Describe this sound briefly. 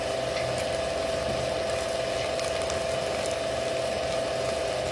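Electric stone mill running steadily, its turning millstone grinding almonds into paste, with an even motor hum holding one steady tone.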